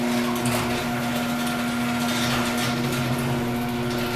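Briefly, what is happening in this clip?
Access Master 1/2 hp M100 garage door opener lowering the door: a click.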